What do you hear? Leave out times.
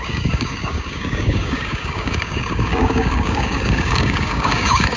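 Child's battery-powered ride-on toy motorcycle rolling along on pavement: a steady low rumble of its electric motor and plastic wheels.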